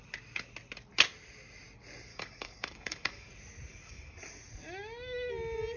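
A quick run of sharp hand claps and slaps, the loudest about a second in. Near the end a voice rises into a high, held squeal.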